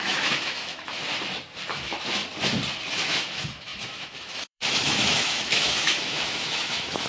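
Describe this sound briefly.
Plastic wrapping crinkling and rustling as it is pulled off and shaken away from a memory foam mattress.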